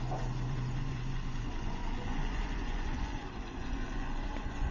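Engine of a truck-mounted borewell drilling rig running steadily. A low hum in it stops about two seconds in.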